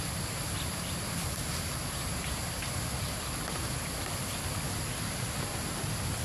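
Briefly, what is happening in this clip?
Steady, high-pitched insect chorus of crickets or cicadas over an even low rumble.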